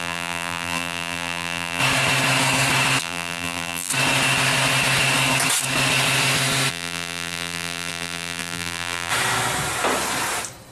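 Milling machine spindle with a boring head running and boring a hole in 12L14 steel at a slow feed, a steady hum with a high whine and a few sharp clicks. The spindle winds down about eight and a half seconds in, and a short loud hiss comes near the end.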